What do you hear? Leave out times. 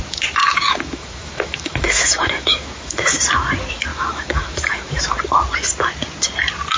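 Close-miked mouth sounds of a lollipop being eaten: wet smacks, tongue clicks and chewing at irregular intervals.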